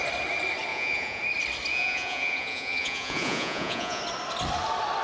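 Live game sound from a basketball arena: crowd noise with a ball bouncing on the court. A high steady tone runs through the first three seconds and then stops, and there is a knock soon after.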